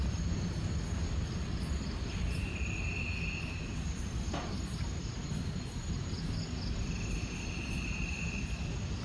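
Night insects calling, crickets among them: a steady high-pitched shrill, with another call in buzzy bursts of about a second that come back every few seconds.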